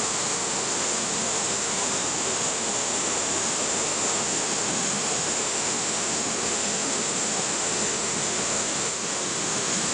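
Steady rushing of water in a rocky forest stream, even and unbroken, with a constant high hiss on top.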